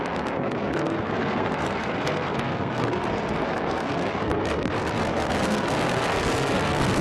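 Strong wind buffeting the microphone over the rush of heavy seas breaking along an oil tanker's hull. It grows a little louder about two-thirds of the way through as a larger wave surges along the side.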